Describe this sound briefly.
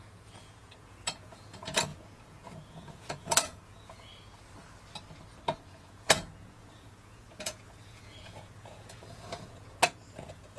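Metal parts of a Dietz kerosene lantern clicking and tapping as they are handled and fitted together: the wire globe guard and perforated burner plate being clipped into the frame.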